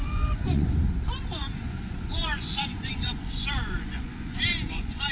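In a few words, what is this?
outdoor ambience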